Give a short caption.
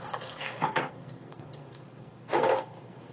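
Metal pots, pans and utensils clinking and knocking in a kitchen, in scattered short strikes.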